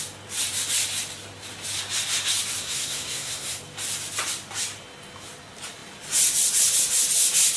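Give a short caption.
Hand sanding of a bare wooden table frame with sandpaper: back-and-forth rubbing strokes with a hissing scratch.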